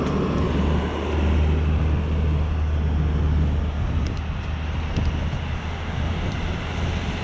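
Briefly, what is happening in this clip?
City road traffic heard from a moving bicycle.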